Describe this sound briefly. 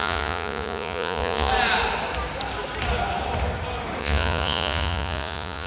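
Basketballs bouncing on a hardwood gym floor, with sharp thumps here and there over indistinct voices, all echoing in a large sports hall.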